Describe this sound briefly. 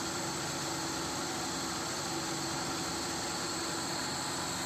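Bridgeport vertical milling machine under CNC control.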